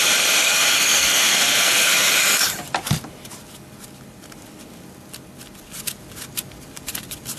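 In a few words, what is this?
heat gun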